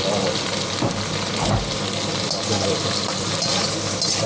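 A stir-fry sizzling in a hot pan while it is stirred, with a spatula scraping and knocking against the pan several times.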